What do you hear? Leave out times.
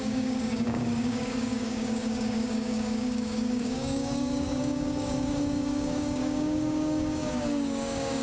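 DJI F550 hexacopter's six electric motors and propellers droning steadily, heard close up from the camera on the airframe.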